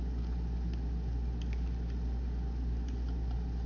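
Steady low-pitched hum with a background hiss, unchanging throughout, and a few faint clicks.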